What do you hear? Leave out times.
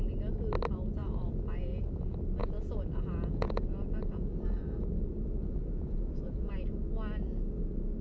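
Car cabin noise while driving: a steady low rumble of engine and tyres on the road, with a few sharp knocks from bumps. Voices are heard faintly at times over it.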